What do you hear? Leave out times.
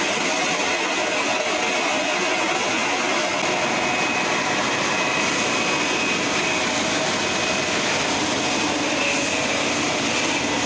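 Bottled-water production line running: the rotary filling and capping machine and bottle conveyors make a steady, loud mechanical noise with a few thin, steady whines in it.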